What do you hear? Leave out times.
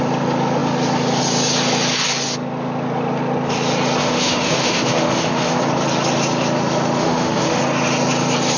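Small engine running steadily.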